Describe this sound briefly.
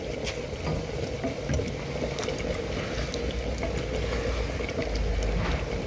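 Pot of duck stew with beer just added, simmering over a charcoal fire with a steady soft crackle, while a wooden spoon stirs it with a few knocks against the aluminium pot.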